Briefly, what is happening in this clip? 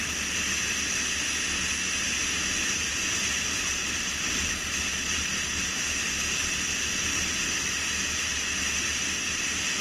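Steady wind and road noise from a car driving at speed, holding at an even level with no changes.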